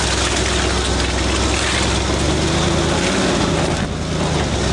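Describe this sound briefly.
Engine of an off-road 4x4 running as it drives slowly along a rutted dirt track, its note rising and falling several times as the throttle is worked.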